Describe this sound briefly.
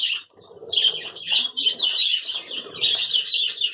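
A flock of budgerigars chattering and warbling without pause, a dense high twittering, with wings flapping as birds fly onto and off the hands holding the seed.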